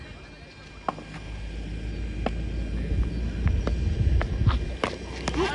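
Open-air ground ambience: a low rumble with scattered sharp clicks and faint distant voices.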